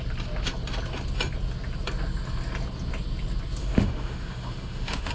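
Scattered metal clinks and knocks from a wrench with a steel pipe slipped over it as leverage, turning a stuck threaded valve fitting, with one louder knock about three and a half seconds in. A steady low hum runs underneath.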